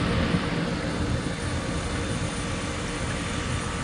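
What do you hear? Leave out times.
Steady outdoor background noise with a low rumble.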